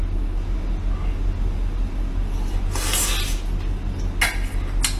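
Close-miked eating of braised seafood: a noisy sucking bite about three seconds in, then sharp chewing clicks near the end, over a steady low hum.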